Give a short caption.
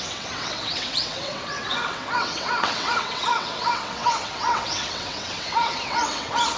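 A chorus of small birds chirping, with many short high notes overlapping throughout over a steady background hiss.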